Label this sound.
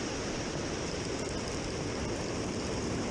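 ocean waves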